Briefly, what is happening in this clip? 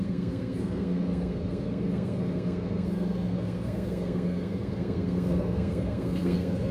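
Passenger train running, heard from inside the carriage: a steady rumble with a low hum.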